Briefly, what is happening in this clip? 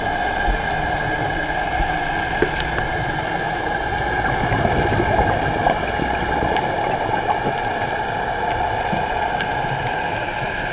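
Underwater ambience picked up by a camera in a waterproof dive housing: a steady muffled hiss with a constant hum.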